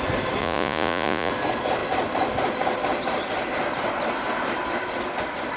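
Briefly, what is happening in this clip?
Diesel locomotive running on the line.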